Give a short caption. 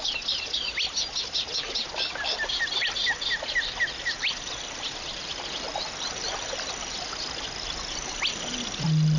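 Wetland bird chorus from a recreated reedbed soundscape. It opens with fast, high chirping trills.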